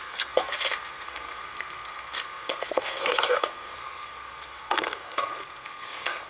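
Stainless steel camping mug being handled while its packed contents are lifted out: a handful of light metallic clinks and knocks, busiest around the middle.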